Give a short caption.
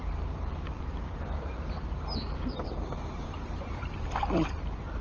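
Water splashing and lapping at the pond's edge as a released mirror carp swims away.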